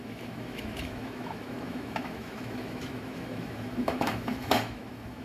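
Unboxing handling noises: red plastic strapping being pulled off a cardboard microscope box, with a short click about two seconds in and a few sharp rustles and knocks about four to five seconds in, over a steady low hum.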